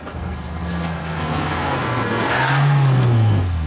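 A classic Porsche 911 driving up, its engine growing louder to a peak about three seconds in, then falling in pitch as the car slows.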